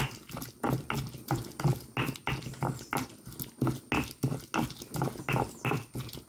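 Stone pestle knocking and grinding in a volcanic-stone molcajete, about three strokes a second, crushing cumin, cloves and salt into a paste.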